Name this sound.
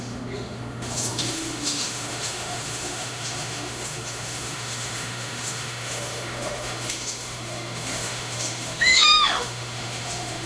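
running water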